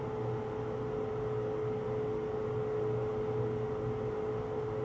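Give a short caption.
Steady mechanical hum with one constant mid-pitched tone over a low drone, unchanging throughout.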